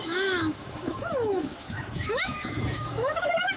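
A run of short, high-pitched wordless calls, each sweeping up and down in pitch, about two a second, with a brief hiss about a second in.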